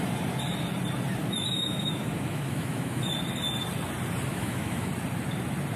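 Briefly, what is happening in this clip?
Road traffic passing close.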